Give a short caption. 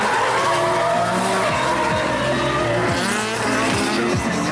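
Two drift cars sliding sideways in tandem, their engines revving up and down with the throttle while the tyres squeal and skid.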